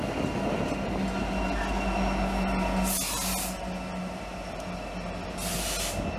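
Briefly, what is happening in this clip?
A CN diesel locomotive, an EMD SD70M-2 at the rear of a double-stack intermodal train, passes close by, its engine running with a steady low drone over the rumble of the wheels on the rails.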